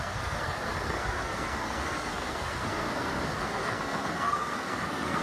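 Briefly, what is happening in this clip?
Ocean surf breaking and washing onto a sandy beach in a steady rush.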